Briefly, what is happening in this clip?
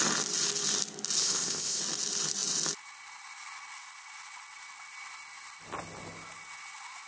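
Stick-welding arc of a 1/8-inch E7018 electrode burning at 105 amps from a ZENY inverter welder: a steady crackling hiss.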